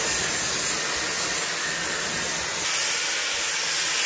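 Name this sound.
hair dryer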